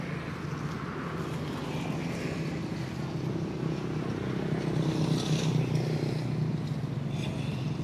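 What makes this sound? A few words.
engine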